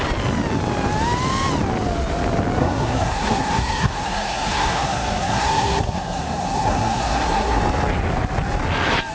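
FPV racing quadcopter's motors and propellers whining, the pitch wavering up and down as the throttle changes. Heard from the onboard camera, with rushing wind noise on the microphone.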